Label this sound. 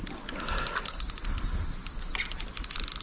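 fishing reel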